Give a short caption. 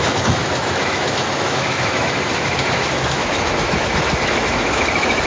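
Steel roller coaster train climbing its lift hill: the lift gives a steady, rapid clicking and clattering.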